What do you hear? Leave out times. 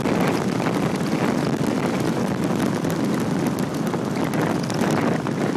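Loud, steady wind rush buffeting a handlebar-mounted camera's microphone on a road bike moving at speed.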